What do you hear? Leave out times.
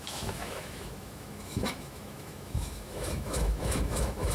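Rolling pin rolling out a sheet of puff pastry on a wooden cutting board: two runs of quick back-and-forth strokes, with one sharp knock between them.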